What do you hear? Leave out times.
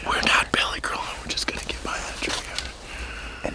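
Men whispering to each other in low, hushed voices.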